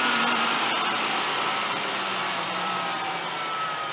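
Table saw switched off and spinning down: the motor and blade coast, their hum slowly falling in pitch and fading.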